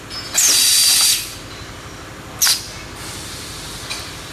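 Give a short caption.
Semi-automatic corrugated paper muffin cup forming machine cycling its pneumatic cylinders.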